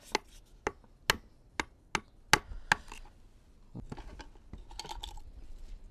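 About seven sharp taps, roughly two a second, of a hammer on the cylinder head of a Hangkai 4 hp outboard motor, knocking the stuck head loose so it can be lifted off. Quieter handling of the parts follows near the end.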